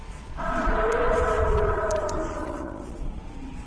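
A long, eerie creature howl, pitched and rich in overtones, that starts suddenly about half a second in, slowly sinks in pitch and fades out after about two and a half seconds.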